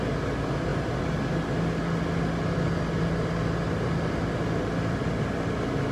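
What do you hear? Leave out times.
Subway train heard from inside a moving car: a steady rumble with a low hum that fades and comes back several times.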